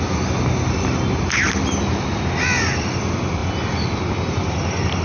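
A crow cawing twice: one loud, short caw about one and a half seconds in, then a fainter one a second later, over a steady low background noise.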